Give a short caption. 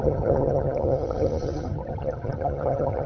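Scuba regulator breathing underwater.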